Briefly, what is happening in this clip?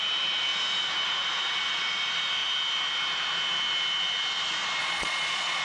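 Boeing 727-200's three Pratt & Whitney JT8D turbofans running at taxi power, a steady jet noise with a high-pitched whine held on one note.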